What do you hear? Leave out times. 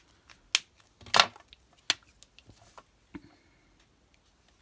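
Alcohol marker tip scratching lightly over a small piece of die-cut card.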